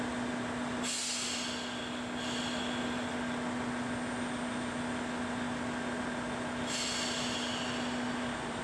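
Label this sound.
diesel train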